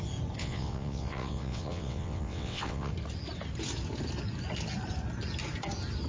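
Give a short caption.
Fish and water being handled in a small boat.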